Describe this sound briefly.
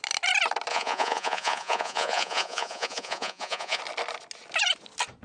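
Hands greasing a water filter housing's rubber O-ring and seating the housing: a dense run of rubbing and scraping.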